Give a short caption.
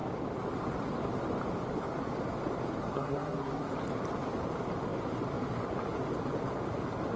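Steady seaside ambient noise: a constant wash of sea water, with no distinct sounds standing out.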